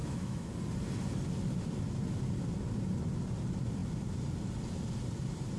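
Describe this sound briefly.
Acura TSX driving on a snow-covered road, heard from inside the cabin: steady tyre and road noise over the engine hum.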